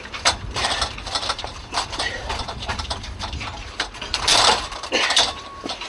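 Steel retractable lattice window grille rattling and clanking as it is pulled and kicked at by hand and boot in a forced-entry attack, with irregular metallic knocks and one loud clank about four and a half seconds in.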